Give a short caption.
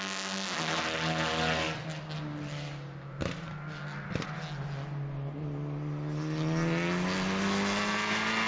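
Honda Civic Type R FL5 TCR race cars' 2.0-litre turbocharged four-cylinder engines running hard past the trackside, the pitch climbing under acceleration and dropping in steps at each sequential-gearbox upshift.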